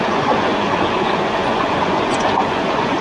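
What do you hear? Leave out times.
Forest stream running with a steady rush of water. A few faint, brief high bird chirps come over it now and then.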